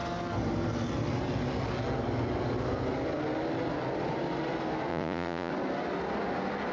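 A pack of dirt-track race cars running together: a loud, steady drone of many engines at once, their pitches shifting and overlapping.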